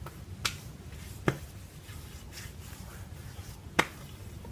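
Palms patting aftershave onto freshly shaved cheeks: a few short, sharp slaps, the clearest at about two-thirds of a second, a second and a half, and four seconds in, against near silence.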